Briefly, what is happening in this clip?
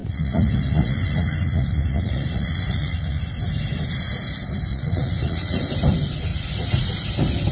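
Narrow-gauge 2-10-2 tank steam locomotive 99 7241-5 working with its train.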